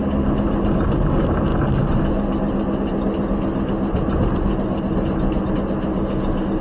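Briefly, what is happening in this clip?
Car engine and road noise heard from inside the cabin while driving in town, a steady low hum.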